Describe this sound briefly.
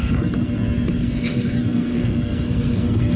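Tokaido Shinkansen train running at speed, heard from inside the passenger car: a steady low rumble with a constant hum.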